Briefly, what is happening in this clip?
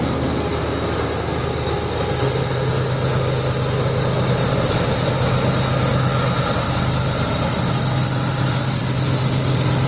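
Diesel-electric freight locomotives working hard under load, with a deep, uneven engine throb. A steady high-pitched squeal comes from the wheel flanges grinding through the tight curve, over the rumble of the train rolling past.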